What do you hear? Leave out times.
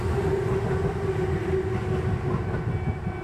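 A Kintetsu 2050 series semi-express electric train passing through the station without stopping, its wheels clattering over the rail joints.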